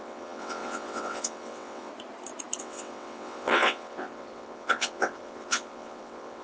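A magnetic screwdriver working small screws out of a DF64 coffee grinder's body: light scraping and clicks as a screw is turned out, a louder clack about halfway through as a piece is set down, then a few quick metal ticks as the screwdriver tip is fitted into the next screw.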